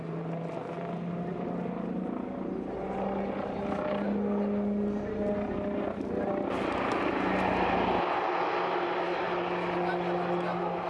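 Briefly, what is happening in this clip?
Eurocopter X3 compound helicopter in flight: its main rotor and two side-mounted propellers make a loud, steady drone with whining tones that shift in pitch.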